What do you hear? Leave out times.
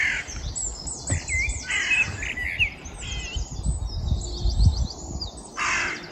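Dawn chorus of several songbirds singing and twittering.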